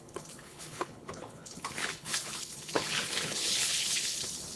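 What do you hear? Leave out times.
Water splashing and dripping as a steel lawnmower deck is washed from a bucket.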